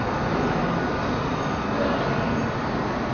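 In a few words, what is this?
ambient noise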